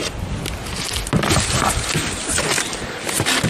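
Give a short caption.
An inflatable rubber boat being rowed: oar blades splashing and sloshing in the water in irregular strokes.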